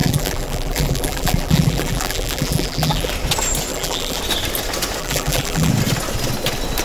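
Horse hooves clip-clopping at an uneven pace as a horse-drawn carriage moves along, with low knocks from the carriage.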